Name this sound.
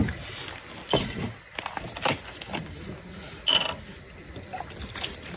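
knocks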